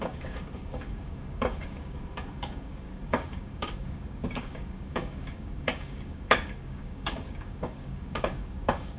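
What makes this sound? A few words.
spatula stirring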